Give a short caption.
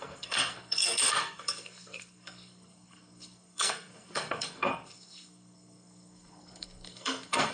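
Bench vise being worked to press a bronze trunnion bushing into an LS3 rocker arm: groups of short metallic clicks and clanks from the vise and the steel parts in its jaws, with quiet gaps between, over a faint steady hum.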